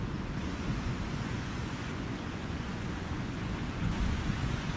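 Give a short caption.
Ocean surf breaking and washing up the beach as a steady, unbroken noise, with a low wind rumble on the microphone underneath.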